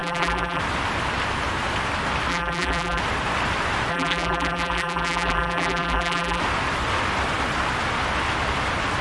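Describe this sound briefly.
Steady, even rain falling on a roof.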